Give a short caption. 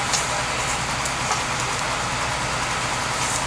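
Fire engine's engine running steadily at pump speed to drive its water pump, with the hiss of water spraying from a hose nozzle.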